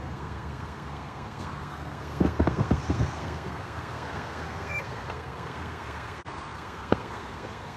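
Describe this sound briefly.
Steady road traffic noise from cars on a jammed highway.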